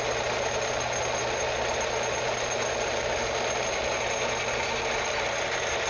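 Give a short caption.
Metal lathe running steadily as it turns a brass bar.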